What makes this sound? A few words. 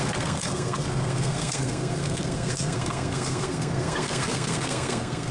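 scissors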